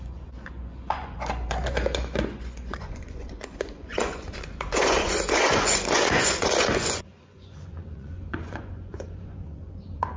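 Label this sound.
food chopper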